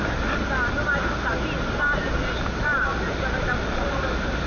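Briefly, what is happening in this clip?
Steady hiss of rain with faint voices talking in the background.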